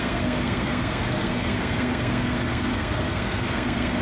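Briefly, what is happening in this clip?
Electric suburban train approaching at a distance: a steady rumble with a faint low hum on and off.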